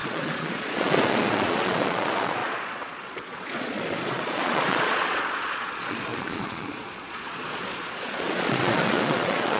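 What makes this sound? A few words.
ocean waves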